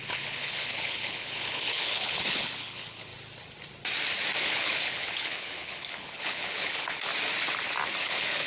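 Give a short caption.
Dry leaf litter rustling and crackling as a person moves and works on the forest floor, with many sharp snaps of twigs and stems.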